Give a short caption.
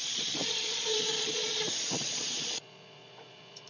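Electric angle grinder with a sanding pad, sanding the face of a pallet pine board: a loud, steady whine with hiss.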